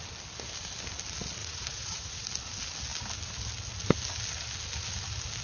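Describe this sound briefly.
Floured beef chunks sizzling quietly in a hot Lodge cast iron Dutch oven.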